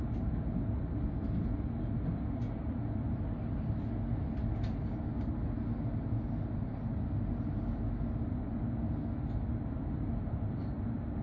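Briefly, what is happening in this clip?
Steady low rumble inside the passenger saloon of a Norwegian type 75 (Stadler FLIRT) electric multiple unit running on the line.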